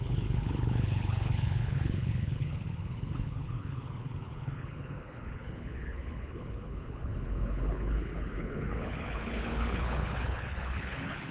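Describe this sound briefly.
Road traffic passing close by on the bridge, a steady low rumble with several vehicles swelling louder and fading in turn.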